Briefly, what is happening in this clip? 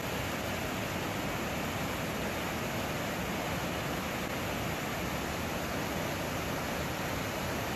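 Loud, steady rush of a river pouring over a rocky cascade.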